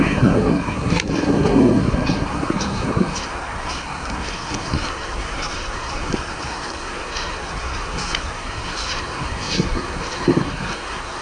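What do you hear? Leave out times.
A golf club striking a teed ball.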